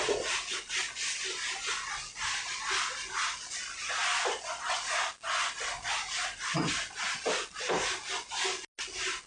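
A whiteboard eraser wipes marker writing off a whiteboard: a faint scrubbing of repeated, uneven strokes.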